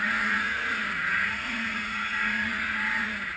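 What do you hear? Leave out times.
Snowmobile engine revving high while riding through deep snow.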